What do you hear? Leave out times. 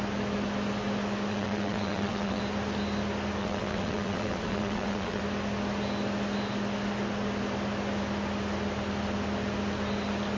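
A SmartLipo laser liposuction unit running with a steady machine hum.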